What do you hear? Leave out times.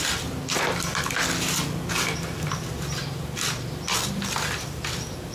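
Light, scattered clicks and rustles of gritty potting substrate shifting in a plastic bowl as it is handled, over a faint steady low hum.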